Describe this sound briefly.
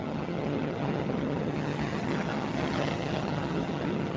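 Sea surf breaking against a rocky shore: a loud, steady rush of waves.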